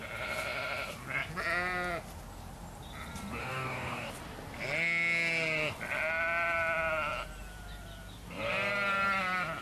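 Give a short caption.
A flock of sheep bleating over and over, one call after another at different pitches.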